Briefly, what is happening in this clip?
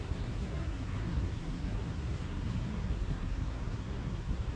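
Steady rush of a waterfall's falling water, an even noise without breaks.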